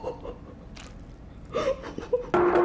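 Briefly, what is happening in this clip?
A woman laughing softly under her breath, in two short bursts.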